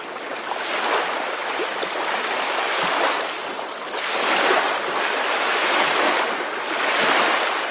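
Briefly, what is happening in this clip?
Gentle sea waves washing in and out on a shore.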